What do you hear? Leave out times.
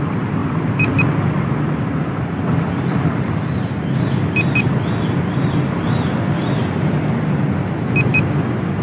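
Steady low rumble of road traffic.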